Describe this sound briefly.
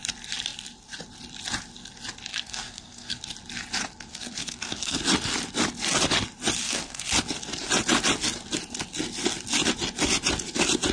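Fluffy pink 'snow fizz' slime being squeezed and kneaded by hand, giving soft crackling, fizzing crunches as its snowy texture breaks and tears.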